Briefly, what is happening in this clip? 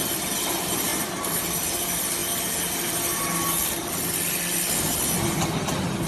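Hydraulic metal-chip briquetting machine running: the chip conveyor carries metal turnings with a steady metallic scraping and hiss, over the hum of the hydraulic power unit, which changes pitch a few times.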